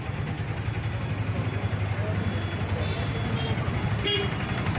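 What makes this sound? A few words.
road traffic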